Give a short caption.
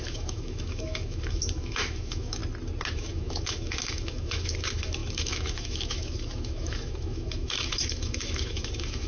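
Hands crushing dyed chalky powder blocks in a metal bowl: irregular sharp crunches and crackles as the blocks break apart and crumble, over a faint steady low hum.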